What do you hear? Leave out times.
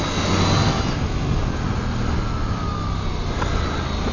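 Suzuki GSX-8S's 776cc parallel-twin engine running steadily under way, over a continuous rush of wind.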